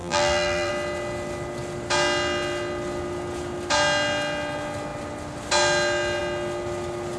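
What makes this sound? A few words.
church bell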